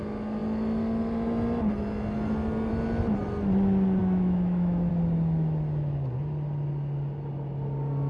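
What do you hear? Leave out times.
Honda CB650R inline-four engine and exhaust under way, its pitch climbing and sliding repeatedly with several abrupt steps.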